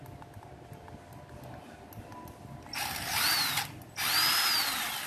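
Cordless drill-driver motor run twice on the trigger, about a second each, its whine rising and falling in pitch as it spins up and slows; a few light clicks come before.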